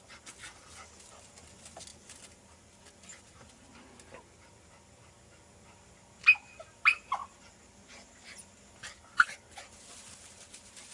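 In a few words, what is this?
dog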